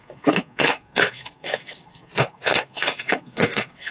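Deck of tarot cards being shuffled by hand: a run of short, irregular papery rustles and snaps, about three a second.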